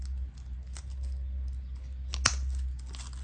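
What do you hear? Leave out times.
Rustling and crackling of Japanese cedar sprigs and a dry twig wreath base being handled.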